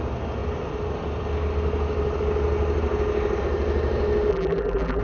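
Street traffic heard from a moving bicycle: a double-decker bus running close alongside, with a steady low rumble and a steady hum that grow louder about a second in.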